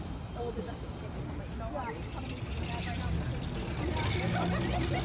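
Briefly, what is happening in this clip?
City street traffic on wet pavement: vehicles passing with tyre hiss and engine rumble.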